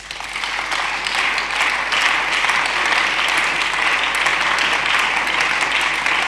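Parliament members applauding, many hands clapping together. It swells over the first second and then holds steady.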